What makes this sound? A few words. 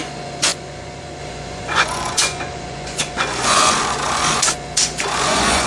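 sewing machine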